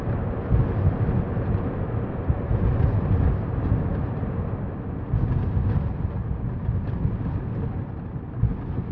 Solec, Warszawa, Poland - sound of fireworks reflecting off the buildings
heard some fireworks then quickly hung my mics out the window.